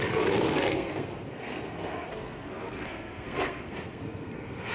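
Jet noise from a Sukhoi Su-35 fighter's twin turbofan engines as it flies a display manoeuvre. The noise is loudest in the first second, then settles to a steadier, lower level with a few brief crackles.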